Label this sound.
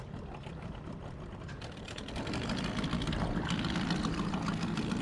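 outboard motor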